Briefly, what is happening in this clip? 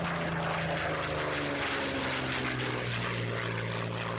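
Propeller aircraft flying past.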